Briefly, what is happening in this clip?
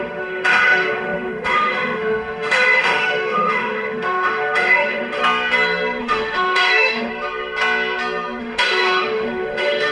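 Full peal of three church bells tuned F-sharp, B and D-sharp (fis', h', dis''), cast in 1582, 1604 and 1947, swinging and ringing together.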